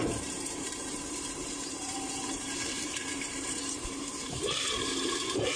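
Chicken, potato and ketchup sauce simmering in a pan under a glass lid, a steady bubbling hiss with a low hum beneath it. The glass lid clinks into place at the start, and there are a couple more light knocks near the end as it is moved on the pan.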